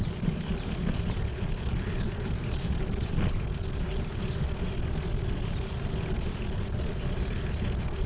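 Wind buffeting the microphone of a camera on a moving bicycle: a steady low rumble, with faint high chirps now and then.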